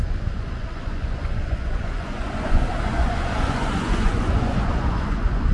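Wind buffeting the microphone with a low rumble, and a passing car whose tyre hiss swells to a peak about three and a half seconds in and then fades.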